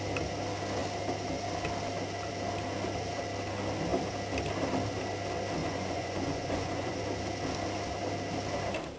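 AEG Lavamat 76730 front-loading washing machine's drum spinning fast, its motor giving a steady hum and whine. About nine seconds in the motor cuts out and the drum coasts to a stop, with a brief motor pulse near the end.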